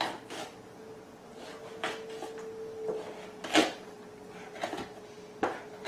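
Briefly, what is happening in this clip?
Two-handled fleshing knife scraping fat and flesh off a beaver pelt stretched over a fleshing board: irregular short scrapes and knocks.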